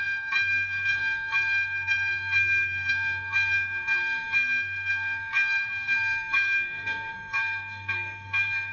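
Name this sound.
crossing bell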